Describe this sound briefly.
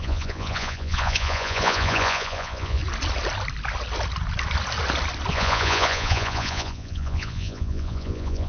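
Hands splashing and sloshing through shallow, muddy water in irregular surges while groping for fish.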